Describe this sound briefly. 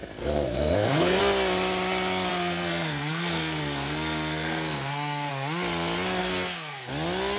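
Gas chainsaw running at high revs in three long runs, its pitch dipping and rising again and again as it bogs under load cutting wood, and dropping back to a lower idle between the runs.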